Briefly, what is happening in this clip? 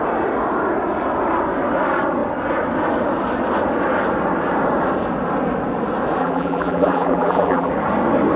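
CF-18 Hornet fighter's twin General Electric F404 jet engines on a low approach.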